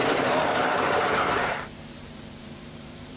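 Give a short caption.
A Datsun rally car's engine idling steadily.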